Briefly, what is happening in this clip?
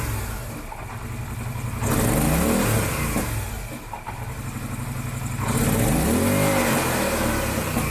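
2017 Polaris Sportsman 850 SP's 850cc fuel-injected twin-cylinder engine running at idle.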